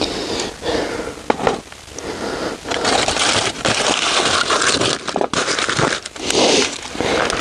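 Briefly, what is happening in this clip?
Dry wood sticks being split and snapped by hand for a campfire: irregular sharp cracks, snaps and scrapes, several coming in quick clusters.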